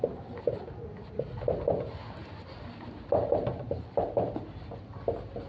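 Marker writing on a whiteboard: short squeaky strokes and taps in irregular clusters as letters and bond dashes are drawn.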